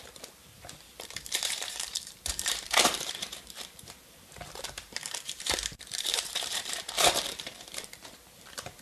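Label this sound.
card pack wrapper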